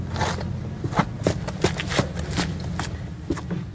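Footsteps on a hard floor, a series of sharp clicks about three a second, over a low steady hum.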